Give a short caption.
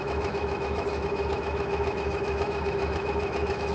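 Class 205 'Thumper' diesel-electric multiple unit idling.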